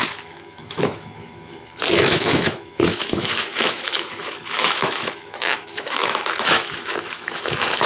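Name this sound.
plastic wrap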